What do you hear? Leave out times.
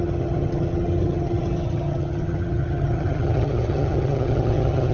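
Bobcat 864 tracked skid steer running under load as it drives and works its grapple, the diesel engine note wavering slightly up and down.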